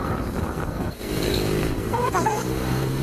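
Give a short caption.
Motorcycle engine running steadily as the bike is ridden along a road, heard from on board as a constant low hum.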